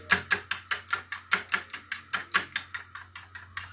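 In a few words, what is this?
egg beating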